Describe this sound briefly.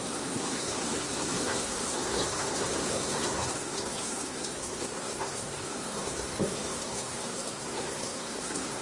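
Shower running steadily, water spraying and splashing.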